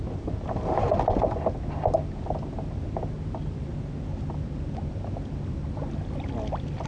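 Kayak paddle strokes: the paddle blade splashes in the water and knocks against the kayak. Most of it comes in a short burst between about one and two seconds in, then only a few faint drips and ticks follow.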